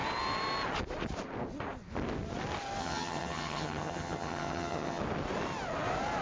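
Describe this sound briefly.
Cobra 2204 2300KV brushless motors of a 5-inch FPV freestyle quadcopter, heard from its onboard camera: a whine that glides up and down with the throttle over wind rush on the microphone.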